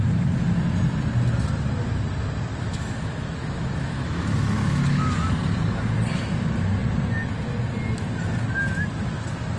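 Steady low rumble of engine and road noise inside a moving passenger vehicle's cabin.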